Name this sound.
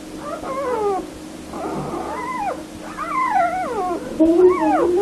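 puppy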